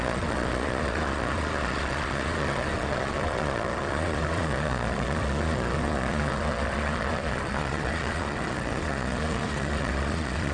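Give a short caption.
Medical helicopter settling onto a helipad with its rotors turning: a steady low rotor beat under a high turbine whine.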